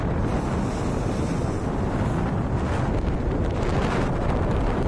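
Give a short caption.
Strong wind buffeting the microphone, a steady loud rush, over the wash of rough sea past a passenger ferry under way.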